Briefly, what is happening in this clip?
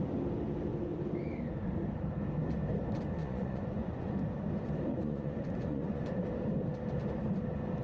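Cabin of a JR Hokkaido 789 series electric train running at speed: a steady rumble of wheels on rail with a held hum.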